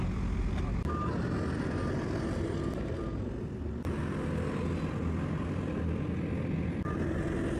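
Diesel engines of two dump trucks running steadily under load as their tipper beds rise to dump soil, with a few short high beeps.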